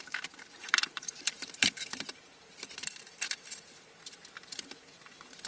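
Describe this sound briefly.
Irregular clicks, knocks and light metallic clinks of tile-setting work: tiles, clips and tools tapping against each other and the wall, with quieter scraping between.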